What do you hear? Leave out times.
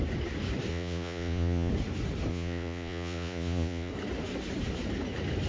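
New York City Subway train of R188 cars pulling out.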